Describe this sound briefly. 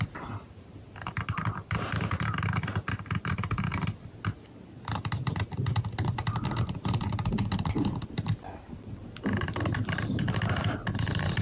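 A small flat-blade screwdriver tip scratching lines through the paint of a small painted square, making quick, packed scraping clicks. A few separate scratches come first.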